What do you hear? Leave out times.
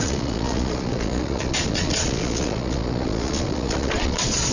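A page from an old printed book torn by hand against a metal ruler, with paper rustling, in four short bursts.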